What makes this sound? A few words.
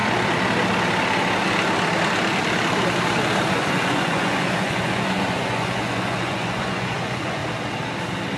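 fire truck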